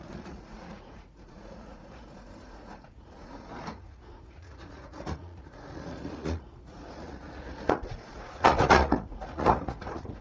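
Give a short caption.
Flat-pack desk panels and cardboard packaging being handled, rubbing and scraping against each other.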